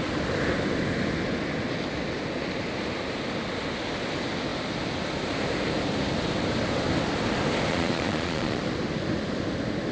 Rio de Janeiro, Copacabana waves
- Copacabana, Rio de Janeiro, Brazil